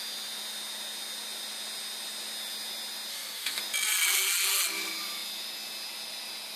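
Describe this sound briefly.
Bench-top power sander running with a steel reciprocating-saw blade held against its spinning abrasive disc: a steady motor hum under a grinding hiss of metal on abrasive.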